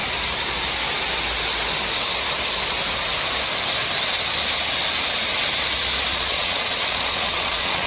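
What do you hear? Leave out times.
Waterfall cascading down a rock face into a pool: a steady rushing hiss of falling water.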